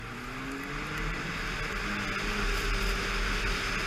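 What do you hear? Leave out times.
Snowmobile engine running while riding along a snowy trail.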